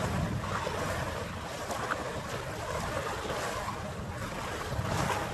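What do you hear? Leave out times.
Wind buffeting the microphone in uneven gusts, a rough low rumble, over the wash of harbour water.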